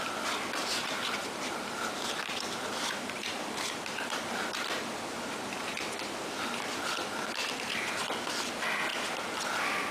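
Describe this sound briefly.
Playing cards being handled and dealt from small piles onto a hardwood floor: irregular light clicks and taps as cards are slid off, snapped and set down, a few at a time.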